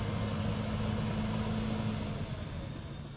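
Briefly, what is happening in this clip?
Caterpillar D7R crawler dozer's diesel engine running steadily while it pushes earth.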